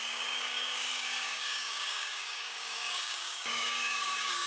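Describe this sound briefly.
DeWalt circular saw cutting into 3/4-inch plywood in several passes to rough out grooves, each run a loud motor whine with the blade cutting wood, stopping abruptly between passes.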